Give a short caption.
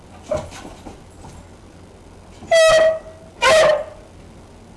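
A dog barking in loud, sharp single barks.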